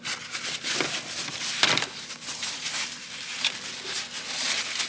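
Paper towel rustling as hands handle and wipe an oily power steering hose fitting, with a few light knocks of the parts.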